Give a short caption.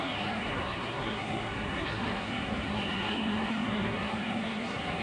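Class 66 diesel locomotive's two-stroke V12 engine running with a steady low drone as it hauls a freight train of hopper wagons, heard from a distance. Birds chirp briefly throughout.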